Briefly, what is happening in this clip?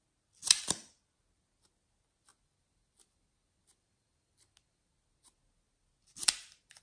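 Sticky clicks and crackles of glossy slime being worked with small applicator wands. The sounds come as scattered single clicks.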